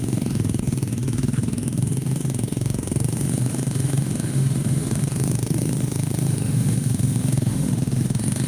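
Motorcycle engines running steadily, from small dirt bikes hauling wooden carts loaded with oil palm fruit bunches.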